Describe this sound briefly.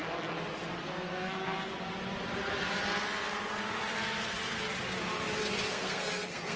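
A pack of compact-car race engines running hard around a paved oval, several pitches overlapping and sweeping up and down as the cars pass.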